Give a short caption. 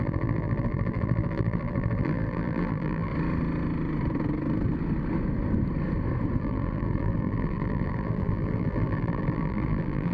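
Engine of a small vehicle running steadily at low speed, heard close up from on board as it moves along.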